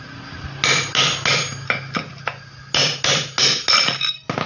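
Hammer striking a steel drift rod to knock the needle bearing out of a Yamaha Mio Sporty's CVT pulley. It gives a series of sharp metallic taps in two bursts, one about a second in and another from about three to four and a half seconds.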